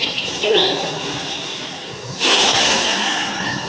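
A person's breath rushing out into the microphone, starting suddenly about halfway through and fading over a second or so. Small birds chirp faintly at the start.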